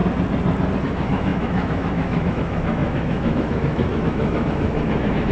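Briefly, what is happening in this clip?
Reading & Northern 425, a 4-6-2 Pacific steam locomotive, working upgrade with its train: a steady exhaust beat over the rumble of the train on the rails.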